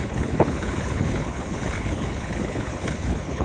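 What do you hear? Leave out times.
Wind buffeting the microphone on a moving Yamaha FZ motorcycle: a steady low rumble of engine and road with irregular louder gusts.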